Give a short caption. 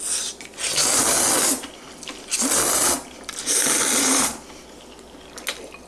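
Cold spicy bibim-myeon noodles being slurped.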